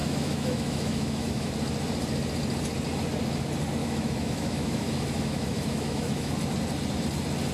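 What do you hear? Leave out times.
Inside a diesel railcar running at steady speed: a constant low engine drone mixed with the rumble of the running gear on the track.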